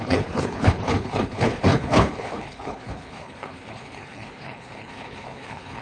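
Rock-crushing machinery banging rapidly and hard, about four or five blows a second. The blows stop a little over one and a half seconds in, leaving a steady mechanical running.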